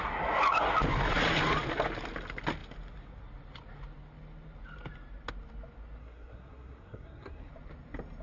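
Car collision picked up by a dashcam in traffic: a loud crash lasting about two seconds near the start, followed by scattered sharp clicks of debris and road noise. Near the end it gives way abruptly to a steady hum.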